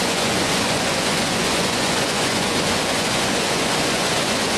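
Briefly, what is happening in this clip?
Waterfalls and cascades of a rocky mountain stream, water pouring and rushing steadily and loudly.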